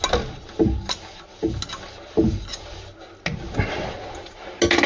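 Hand-handled plastic plumbing fittings giving irregular small clicks and taps as pipe parts are put together, with a quick cluster of sharper clicks near the end.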